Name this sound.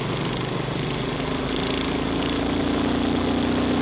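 motorcycle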